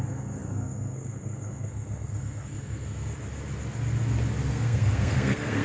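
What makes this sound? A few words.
rumble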